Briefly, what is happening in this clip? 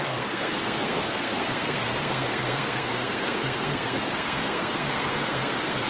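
Steady rushing of a waterfall and the rocky stream below it, an even hiss of falling water.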